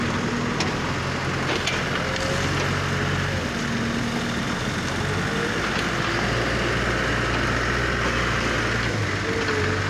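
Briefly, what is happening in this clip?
Small wheel loader's diesel engine running.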